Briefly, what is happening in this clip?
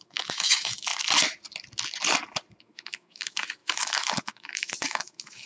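Foil wrapper of a trading-card pack being torn open and crinkled by hand: a string of irregular rips and crinkles.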